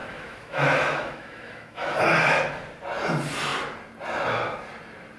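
A man breathing hard under heavy physical exertion: loud, rhythmic puffs of breath about once a second, some with a low grunt in them, while he carries and rotates another man's full body weight around his torso.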